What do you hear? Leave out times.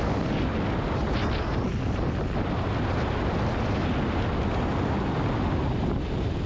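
Heavy, steady wind noise blasting the microphone of a motorcycle being ridden at road speed, with the bike's running noise buried underneath.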